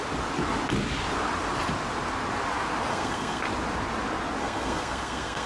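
A Mercedes-Benz E350 coupé's door shut with one loud thud about half a second in, over a steady low background hum, with a couple of faint clicks later.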